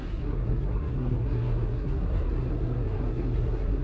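Combine harvester running, heard from inside the cab: a steady low drone of engine and machinery while harvesting.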